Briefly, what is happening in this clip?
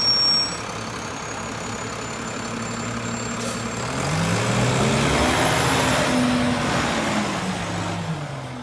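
Mack LEU garbage truck's diesel engine running.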